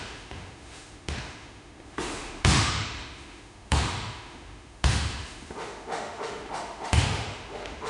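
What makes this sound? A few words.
basketball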